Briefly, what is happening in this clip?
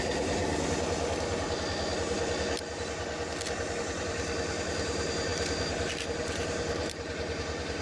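Western Pacific 918-D, an EMD F7A diesel locomotive, running as it rolls slowly up. Its engine drone grows gradually louder as it approaches, over a steady hiss of steam from a standing steam locomotive alongside.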